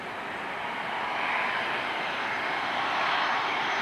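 Twin-engine jet airliner on final approach with its landing gear down, its engines a steady rushing noise with a faint whine that grows louder from about a second in as it comes closer.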